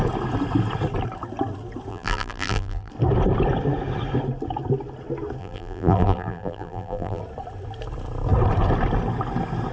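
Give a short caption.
A diver breathing underwater.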